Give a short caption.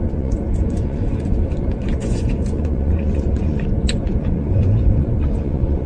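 A person chewing and biting into a chicken wing, with scattered sharp clicks from the mouth, over a low steady hum.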